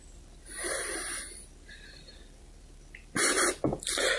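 A man's breath sounds close to the microphone: a faint breath about a second in, then two short, sharp, louder breaths or sniffs near the end.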